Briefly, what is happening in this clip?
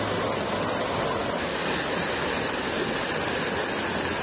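River water rushing over rocks and small rapids, a steady loud noise.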